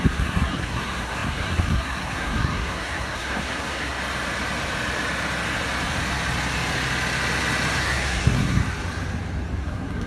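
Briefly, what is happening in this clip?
Chevrolet C/K pickup's engine idling steadily through tall straight exhaust stacks, running again after sitting for two years.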